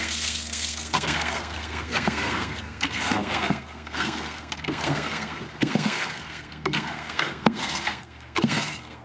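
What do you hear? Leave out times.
Water-fed hydro hoe spraying into gritty concrete mix in a wheelbarrow as it is pushed and pulled through: a continuous hiss of water and grinding scrape of gravel.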